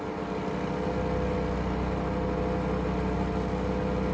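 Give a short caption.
Jonco MC40 wood chipper's 196 cc, 6.5 HP single-cylinder engine running steadily.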